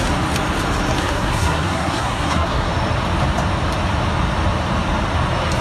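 Steady rushing noise of an Embraer 190 airliner in flight, heard from inside its lavatory, with a few faint clicks of paper being handled.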